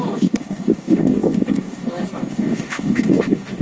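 Voices of footballers calling and shouting across the pitch, unclear and indistinct, with a few short sharp clicks in between.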